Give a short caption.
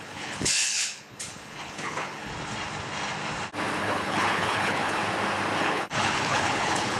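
Steady mechanical hum and noise of foundry workshop machinery. It is heard in several abruptly cut segments.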